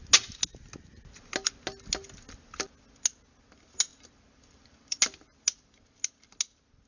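Ratcheting PVC pipe cutter being squeezed through a PVC pool fill line: a run of sharp, irregular clicks and snaps as the handle is worked and the blade ratchets into the pipe.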